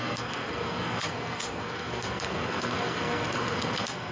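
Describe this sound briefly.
Small irregular plastic clicks and taps from a 2x2 puzzle cube being handled and turned over in the hands, over a steady low hum of room noise.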